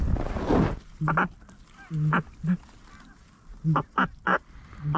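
Duck and goose calling: a series of short honks and quacks in uneven groups, three in quick succession about four seconds in. A rush of noise fills the first second.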